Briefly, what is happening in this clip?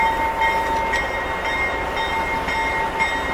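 Railroad grade-crossing warning bell ringing in a steady run of evenly spaced strokes while the crossing signals are active ahead of an approaching train.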